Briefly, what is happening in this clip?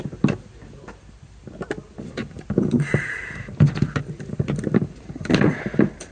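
Plastic Lego bricks clicking and knocking as pieces are handled and pressed together on a tabletop: scattered small clicks.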